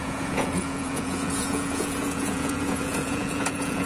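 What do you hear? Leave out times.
JCB 205 tracked excavator's diesel engine running steadily under hydraulic load as the boom and bucket move.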